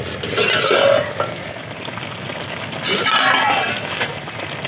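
A spatula stirring and scraping potato and eggplant pieces in a pan over a light sizzle, in two bouts: one at the start and one about three seconds in.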